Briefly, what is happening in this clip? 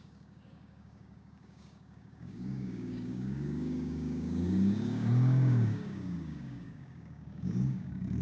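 BMW e39 530d's M57 straight-six turbodiesel revving hard in repeated surges, its pitch climbing and falling as the rear-wheel-drive car struggles for grip on a snowy, muddy slope and throws snow from its wheels.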